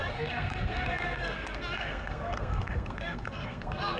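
Indistinct distant shouts and calls of players across an outdoor football pitch, with scattered sharp clicks and a steady low rumble underneath.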